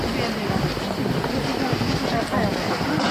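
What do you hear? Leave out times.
Several people's footsteps on a boardwalk, an uneven run of hollow treads.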